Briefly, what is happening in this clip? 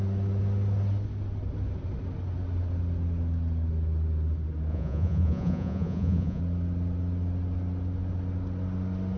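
Turbocharged Volkswagen four-cylinder with an ECS Tuning downpipe and the exhaust cutout open, heard from inside the cabin, pulling up through the gears: the note climbs and drops at each shift several times, with short sharp hisses from the Forge diverter valve venting around a couple of the shifts.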